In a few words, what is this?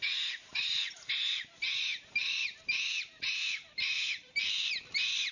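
animal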